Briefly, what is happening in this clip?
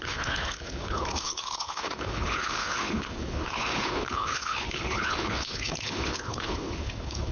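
Close-miked chewing and crunching of Harvest Snaps baked snack crisps: dense crisp crackles that go on almost without pause.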